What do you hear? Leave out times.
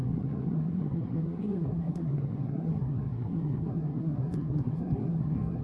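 Steady cabin noise of an Airbus A340-300 in flight: a deep, even rumble of airflow and its four CFM56 engines, heard from a seat over the wing.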